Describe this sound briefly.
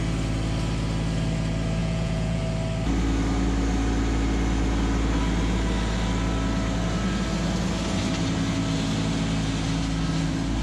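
A Kubota LX2610 compact tractor's three-cylinder diesel engine running steadily while the tractor grades dirt with its box blade.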